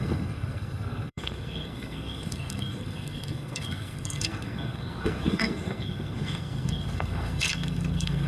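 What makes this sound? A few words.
rooster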